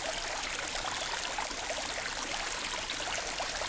A small stream of water, recorded at Mont-Bélair, Quebec, Canada // recorded with zoom H4N